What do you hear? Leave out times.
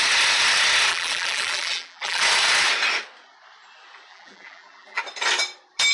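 Impact wrench loosening fasteners during a wheel bearing replacement on a 2009 Toyota Camry. It gives a short burst.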